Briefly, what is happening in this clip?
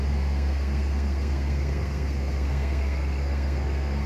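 Heavy diesel truck engines running with a steady low drone.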